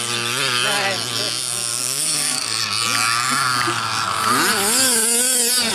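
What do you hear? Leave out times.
Two-stroke petrol engines of large-scale RC trucks revving hard and easing off over and over as they are driven across loose dirt. The pitch keeps rising and falling with the throttle, and at times more than one engine is heard at once.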